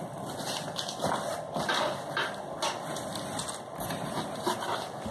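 Plastic wrapping crinkling and a cardboard box rustling as hands move wrapped parts inside it, in irregular short crackles and rustles.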